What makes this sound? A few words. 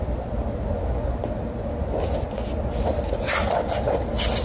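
book pages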